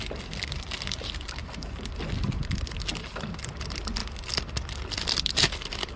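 Paper slip crinkling and crackling as it is handled, over a low rumble of strong wind buffeting the microphone.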